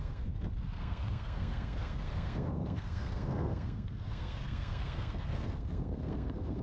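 Wind buffeting a camera microphone as a skier runs downhill at speed, with the skis hissing over the snow. The hiss surges a few times in the middle of the run.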